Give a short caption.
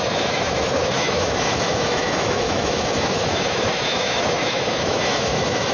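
Jet engine on a test stand spooling up. A steady high whine.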